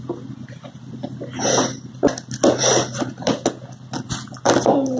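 Scissors cutting into a cardboard box and the box being handled: scattered snips, scrapes and short knocks, the sharpest about four and a half seconds in.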